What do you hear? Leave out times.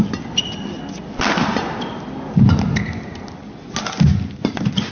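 Badminton rally.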